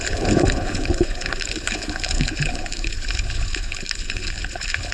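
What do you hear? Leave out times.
Water sloshing and gurgling, heard muffled through an underwater camera's housing, over a steady low rumble.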